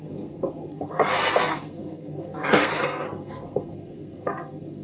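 A metal spoon spreading sauce over a thin popiah wrapper on a plate: two soft scraping strokes about a second and a half apart, with a few light clicks of spoon on plate, over a low steady hum.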